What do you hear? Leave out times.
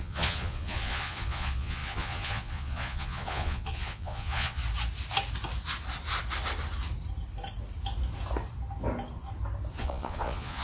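A cloth rag rubbing and wiping a Land Rover Defender's handbrake back plate in many short, irregular strokes, cleaning the shoe contact points.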